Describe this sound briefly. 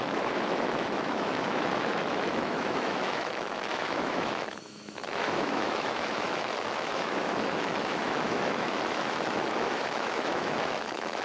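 Steady rush of airflow and propeller noise on a camera riding atop a twin-motor MFD Crosswind Nimbus Pro RC plane in flight.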